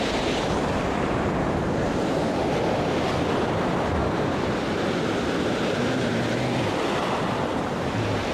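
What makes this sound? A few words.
ocean surf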